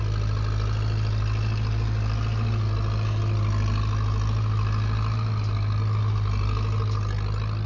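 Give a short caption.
Zetor 7045 tractor's four-cylinder diesel engine running as it drives, heard from inside the cab.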